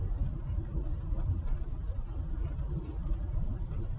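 Steady low rumble of a truck driving along a paved road: engine and tyre noise.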